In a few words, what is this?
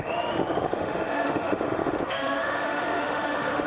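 hand mixer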